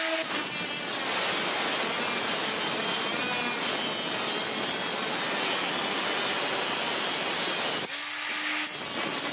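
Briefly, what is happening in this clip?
An 18-volt brushless cordless angle grinder running steadily, its cut-off disc grinding a straight cut into a metal sheet as it is pushed along a guide.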